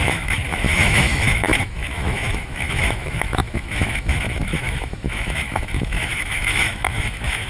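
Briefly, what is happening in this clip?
Wind buffeting the camera's microphone: an uneven low rumble that rises and falls, with a few sharp clicks scattered through it.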